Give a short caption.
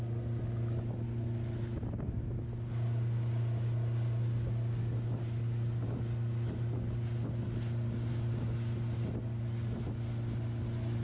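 Small motorboat's engine running steadily under way, a constant low hum, with wind buffeting the microphone.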